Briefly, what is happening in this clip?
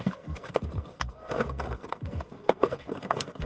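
Cardboard packaging being opened by hand: a run of irregular crackles, scrapes and taps as the box flap is worked open and the inner tray slid out.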